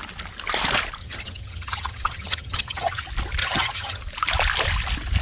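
Water splashing and dripping as a fishing net is hauled and picked over in shallow water, with tilapia flapping in the mesh: irregular short splashes throughout.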